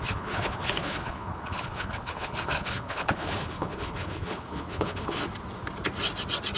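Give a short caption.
Pencil scratching faintly in short strokes as it traces around the edge of a cardboard template on a van's painted metal roof.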